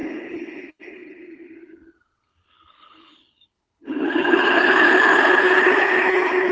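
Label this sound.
whistle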